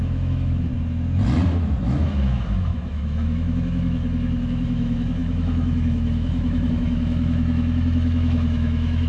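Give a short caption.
Turbocharged Honda engine swapped into a Subaru Impreza, idling steadily while the car is driven at low speed.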